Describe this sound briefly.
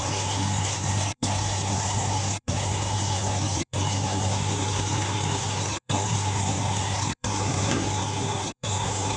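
Hydraulic power unit of a mini hay baler running steadily, its electric motor and pump giving a deep, even hum.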